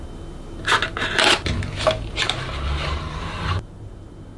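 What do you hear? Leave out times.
Packaging being unwrapped and handled: plastic or paper crinkling and tearing in bursts, with sharp taps and clicks as items are picked up and set down.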